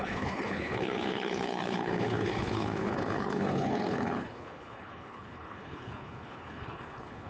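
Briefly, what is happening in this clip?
Road traffic passing close by: car engines and tyre noise.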